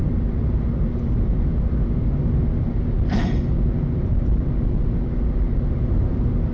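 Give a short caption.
Steady road and engine noise inside a car's cabin cruising at highway speed.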